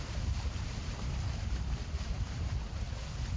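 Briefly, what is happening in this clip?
Water rushing and splashing along the hull of a moving river boat, with wind buffeting the microphone in a steady low rumble.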